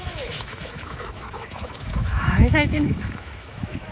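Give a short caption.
Dogs barking and yelping in short, arched calls.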